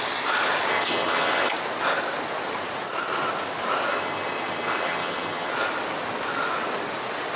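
Steady, high-pitched chorus of insects droning without a break, with one sharp click about two seconds in.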